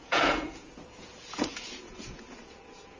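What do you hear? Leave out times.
Stainless-steel standing table being moved and set down on its new base.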